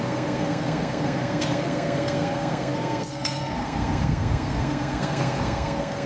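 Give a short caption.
Spoons and forks clicking and scraping on ceramic plates as two people eat, in many short irregular clinks, over a steady hum of several held tones.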